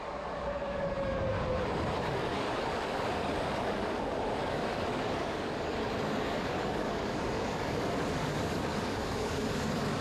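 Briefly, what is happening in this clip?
A train passes close by at speed.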